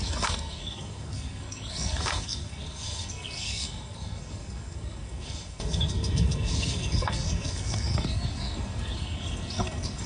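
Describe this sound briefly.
Outdoor ambience: small birds chirping, with a few sharp knocks scattered through.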